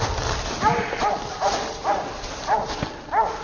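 Squirrel dog barking treed at the foot of a tree, a steady run of short barks about two a second, the sign that it has a squirrel up that tree.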